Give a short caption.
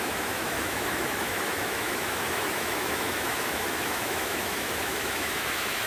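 Mountain stream rushing and splashing down a small cascade between boulders: a steady hiss of moving water.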